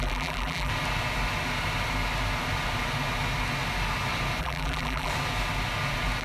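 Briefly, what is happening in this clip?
Steady noise of a restaurant kitchen's gas wok range and extraction hood running: a low rumble with a steady hum of tones over it, unchanging throughout.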